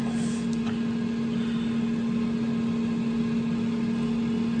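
A steady machine hum with a low rumble under it, from a running motor or appliance. A couple of faint knife taps on a plastic cutting board sound in the first second.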